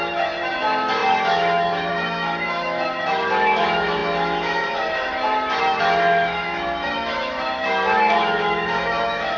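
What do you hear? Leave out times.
Change ringing on the 1954 Gillett and Johnston ring of eight church bells, rung full-circle with strikes following one another in a steady, even rhythm.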